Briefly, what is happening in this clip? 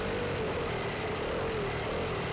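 Dirt bike engine running loud and close, its revs rising and falling over and over as the bike is ridden along a trail.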